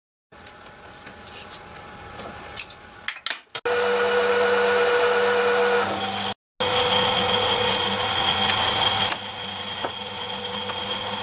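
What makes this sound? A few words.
lathe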